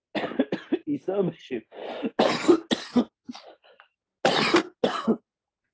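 A man coughing: two pairs of short, harsh coughs, the first pair about halfway through and the second near the end, after a little speech.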